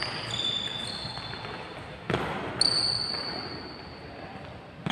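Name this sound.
footsteps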